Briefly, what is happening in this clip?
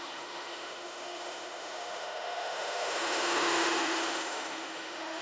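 Electric scale model NH-90 helicopter in flight: a steady electric-motor and gearbox whine over the rushing whoosh of its 1.85 m main rotor.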